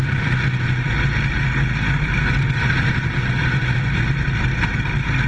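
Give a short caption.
Dirt track micro stock race car's engine running hard and steady as the car laps, heard from inside the cockpit, with little rise or fall in pitch.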